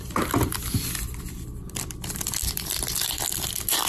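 Foil trading-card packs crinkling as they are handled and pulled from their box, then a pack wrapper crackling loudly as it is torn open near the end.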